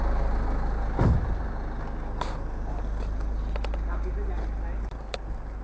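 A large bus's diesel engine idling close by, a steady low rumble that eases off near the end. A single loud thump comes about a second in, with a few light clicks later.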